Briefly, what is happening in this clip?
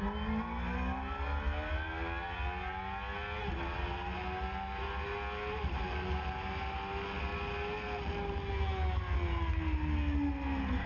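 Yamaha R6 inline-four sportbike engine heard onboard at speed.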